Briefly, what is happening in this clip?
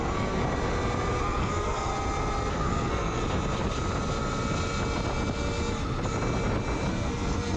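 Talaria Sting R MX4 electric dirt bike's motor whining as it accelerates. After a low rumbling noise with a few clicks.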